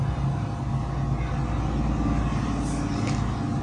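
A steady low rumble, like an engine or traffic nearby, with faint scratches of a pencil writing on paper.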